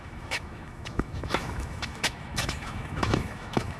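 Tennis ball hit by rackets and bouncing on a hard court, a run of sharp pops with the loudest about one and a half seconds in, mixed with the player's shoes striking the court as he runs forward.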